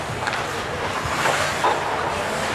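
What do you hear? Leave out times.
Ice hockey play: skates scraping on the ice, a few sharp clicks of sticks and puck, and faint distant shouts.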